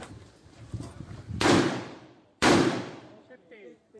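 Two rifle shots about a second apart, each loud and sharp with a short echoing tail.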